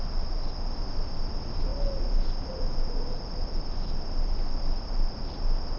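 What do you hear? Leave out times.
Crickets chirping in a steady high-pitched chorus, over a low steady rumble.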